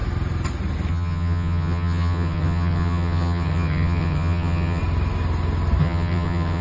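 Maruti Suzuki Wagon R's engine idling steadily as the car creeps backwards at walking pace, growing a little louder about one and a half seconds in. A single short thump about six seconds in.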